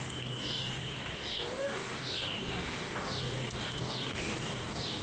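A bird repeats a short, high whistled note that falls in pitch, about once a second, over faint outdoor background noise. A single sharp click sounds about four seconds in.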